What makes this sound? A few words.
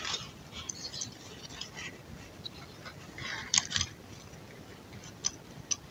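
circuit board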